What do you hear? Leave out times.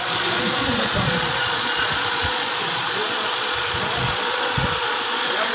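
Electric power tool running continuously with a steady high whine and hiss, the sound of marble carving work in the workshop.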